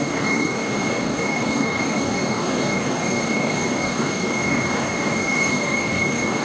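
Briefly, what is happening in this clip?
Steady rushing hum of aquarium air pumps and filters running, with bubbling air in the tanks and a constant high whine over it.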